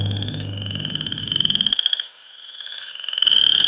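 A chorus of high, rapidly pulsing frog-like trills over a low sustained hum. The hum stops about two seconds in, there is a short silent gap, and the trilling comes back louder.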